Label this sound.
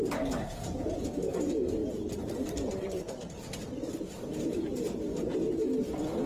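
pigeon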